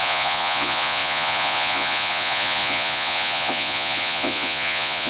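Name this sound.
frying onions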